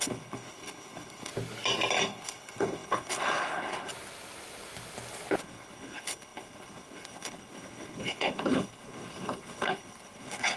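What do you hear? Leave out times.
A table knife cutting through a grape-topped tart, tapping and scraping against the plate: scattered sharp clinks with a short scrape.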